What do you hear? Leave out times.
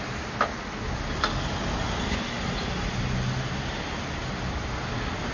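Street traffic: a steady rumble of passing vehicles, with a few brief sharp clicks.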